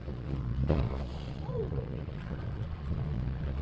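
Boat motor running steadily at trolling speed, a low drone, with wind buffeting the microphone. A single knock about a second in, then a short squeak that dips in pitch.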